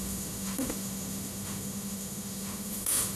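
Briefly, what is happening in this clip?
Hard plastic accessory case being handled and opened.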